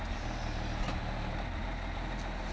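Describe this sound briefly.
Tractor engine running steadily while driving a trailed round-bale wrapper whose arm circles a round bale, wrapping it in silage film.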